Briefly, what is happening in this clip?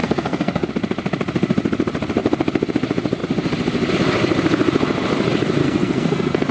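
Kamov Ka-32 helicopter's twin turboshaft engines and coaxial rotors running at speed, a steady loud noise with a rapid even beat from the blades.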